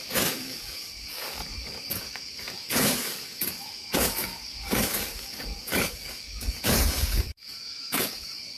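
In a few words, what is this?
cricket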